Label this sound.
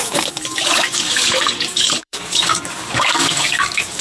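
water splashing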